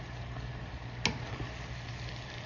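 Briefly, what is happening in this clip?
Sliced beef liver, tomatoes and onions sizzling steadily in a skillet as they are stirred with a wooden spoon. A few sharp clacks of the spoon on the pan come through.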